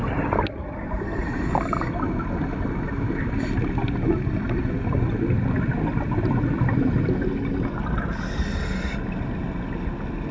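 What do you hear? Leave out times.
Air escaping underwater from a ship's stern tube air seal.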